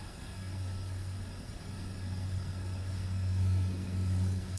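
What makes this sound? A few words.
aircraft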